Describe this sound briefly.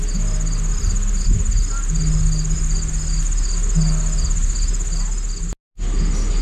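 A chorus of insects in summer woodland.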